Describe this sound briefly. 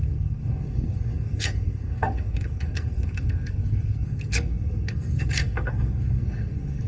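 About a dozen irregular small sharp clicks and taps of metal parts as a replacement carburetor and its throttle linkage are handled and set in place on an Onan generator engine, over a steady low hum.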